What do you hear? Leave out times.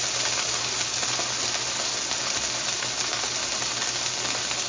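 Bite-sized chicken pieces sizzling steadily in a nonstick skillet turned down to low heat.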